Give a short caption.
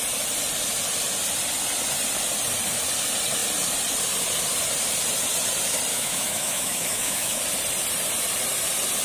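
Steady rushing hiss of water falling at a waterfall, even and unbroken throughout.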